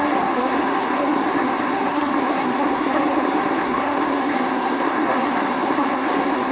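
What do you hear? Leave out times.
Film projector running with a steady mechanical whir.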